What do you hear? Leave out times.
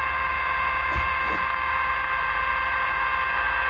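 A Zenith tube radio's speaker giving out a signal generator's steady test tone over hiss while the set is being aligned on the broadcast band.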